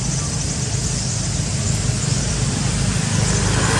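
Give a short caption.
A motor vehicle passes by on the road.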